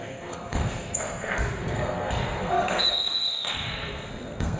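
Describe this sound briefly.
Volleyball play in a large gym: the ball being struck and hitting the floor in sharp smacks.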